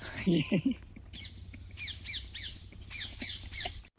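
A short laugh, then a bird calling in quick runs of high, sharply falling notes, several a second.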